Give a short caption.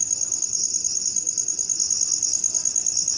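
Night insect chorus: a dense, rapidly pulsing high-pitched trill that holds steady, with a fainter steady high tone from other insects beneath it.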